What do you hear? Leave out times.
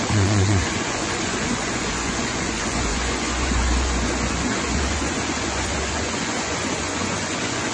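Steady rush of water pouring into a shallow stream pool from a small cascade, an even, continuous splashing hiss.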